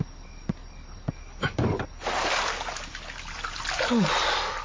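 A person getting into a bath: a few light clicks and a knock, then water splashing and sloshing in two swells, with a brief breathy vocal sound about four seconds in.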